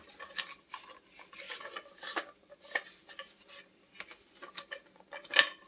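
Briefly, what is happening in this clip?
Small glass essential-oil bottles clinking and tapping together, with rustling and knocking of packaging as items are handled: a string of separate clicks and clinks.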